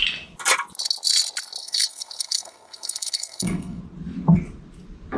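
Steel steering parts and bolts clinking and rattling as a go-kart steering knuckle with its tie-rod arm is fitted back onto the front A-arms: a scatter of light metallic clinks, then a couple of duller knocks near the end.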